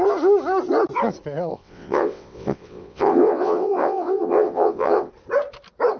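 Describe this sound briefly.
Dogs barking persistently in rapid runs with short pauses between: guard-dog barking, alarmed by a stranger passing the property.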